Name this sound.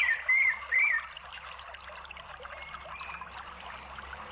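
orange-headed thrush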